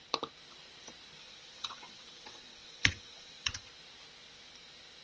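A few separate, quiet computer keyboard keystrokes, spaced irregularly, over a near-silent room.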